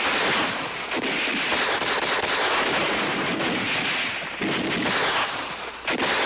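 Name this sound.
gunfire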